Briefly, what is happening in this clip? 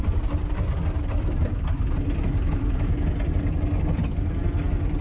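UTB U445 DT tractor's four-cylinder diesel engine running steadily while the tractor is driven, heard loud from inside its cab.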